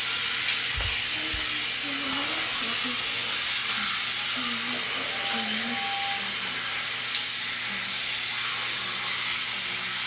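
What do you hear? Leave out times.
Steady hiss with a low hum underneath, faint distant voices now and then, and a few light clicks.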